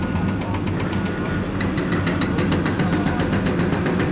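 Heavy Caterpillar excavators' diesel engines running under a rapid, steady clatter of hydraulic breaker hammers pounding the concrete of the overpass deck.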